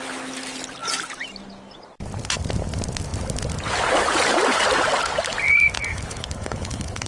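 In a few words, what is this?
campfire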